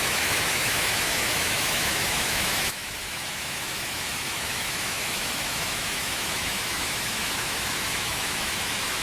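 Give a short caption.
Steady loud hiss of a fast stream rushing down a stepped channel.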